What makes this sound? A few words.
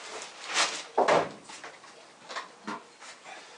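plastic crate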